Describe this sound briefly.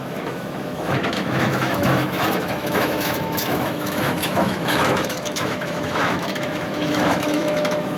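Excavator engine running while its steel bucket scrapes and clunks through blasted granite rubble.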